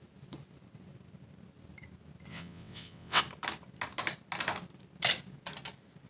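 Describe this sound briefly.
Small craft tools and scraps being handled on a plastic cutting mat.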